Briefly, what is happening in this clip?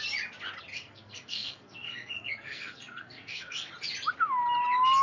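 Cockatiels chirping in quick short notes throughout.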